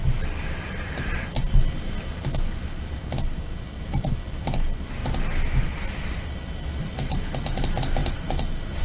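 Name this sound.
computer mouse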